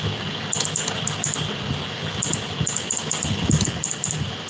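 Light, irregular clicks and taps in quick clusters from a stylus on a pen tablet as handwriting is written, over a low background hum.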